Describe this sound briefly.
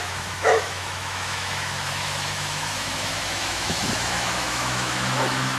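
Entlebucher Mountain Dog barking in short sharp barks.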